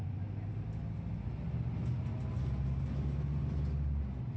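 Volvo B5LH hybrid bus's four-cylinder diesel engine and drivetrain pulling the bus along, heard from inside the lower saloon as a loud, steady low drone. Its lowest note drops away briefly near the end.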